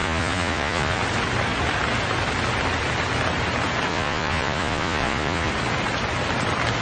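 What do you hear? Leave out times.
Steady rain falling, an even unbroken hiss of many drops.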